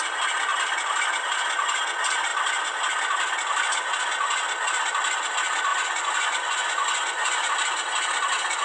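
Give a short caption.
HO scale model freight train rolling past, its gondola cars running along the track with a steady fine rattle of wheels on rail.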